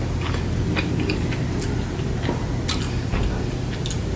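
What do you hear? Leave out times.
Close-miked chewing of steak, with wet mouth sounds and scattered light clicks of a metal fork against a plate and a glass bowl, over a steady low hum.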